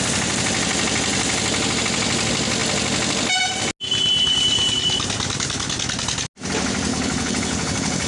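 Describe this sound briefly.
Pressure washer spraying water onto the SUV's body and wheels, a steady hiss.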